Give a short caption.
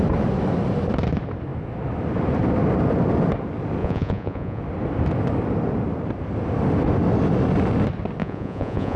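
Fireworks display.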